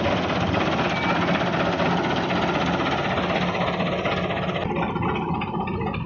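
Farm tractor's diesel engine running steadily with a knocking beat, the sound turning duller about five seconds in.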